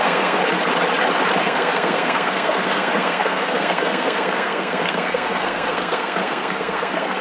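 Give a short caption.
Steady rushing of running water, like a stream, slowly fading.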